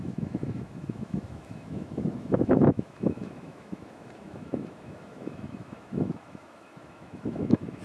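Wind buffeting the microphone in irregular gusts, strongest about three seconds in, over a faint steady high whine from a distant taxiing jet airliner.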